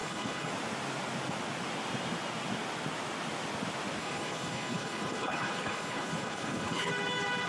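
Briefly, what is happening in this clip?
Car horns honking in a road tunnel over steady traffic noise.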